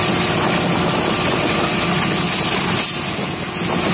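An engine running steadily, a low drone with a faint constant whine over it, dipping briefly about three seconds in.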